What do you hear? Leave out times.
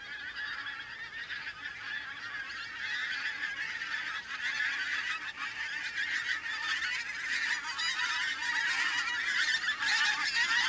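A large flock of wild geese calling in flight, a dense chorus of honks that grows steadily louder as the flock comes in overhead.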